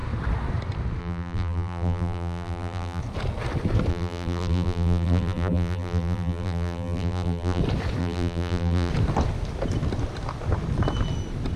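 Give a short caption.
Wind buffeting the microphone while riding a loaded touring bicycle, with steady tyre rumble over rough asphalt and gravel and many small clicks and rattles from the bike.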